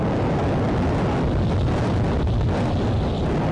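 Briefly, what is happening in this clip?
Strong, gusty wind buffeting the nest camera's microphone.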